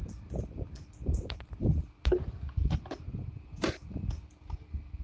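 Plastic clicks, knocks and rubbing from handling a welding helmet's shell while its headgear is fitted inside, with a few sharp clicks spread through.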